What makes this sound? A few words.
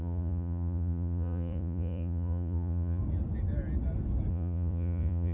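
vehicle interior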